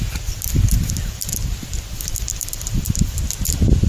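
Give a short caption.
A cast net being handled and pulled apart on the ground: rustling mesh and scattered light clicks and rattles from its weighted edge.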